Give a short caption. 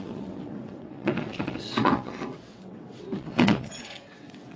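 Scattered knocks, clanks and thuds of tools and metal parts being handled while a wheel is fitted to a car.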